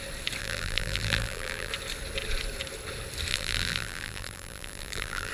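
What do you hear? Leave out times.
Whitewater rapids rushing around a kayak as it is paddled through, with paddle splashes.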